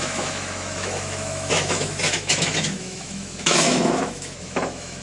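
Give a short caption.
Diesel engine of a Sumitomo tracked excavator running steadily.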